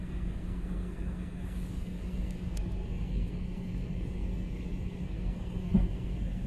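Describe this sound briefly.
Steady engine and airflow noise inside an airliner's passenger cabin.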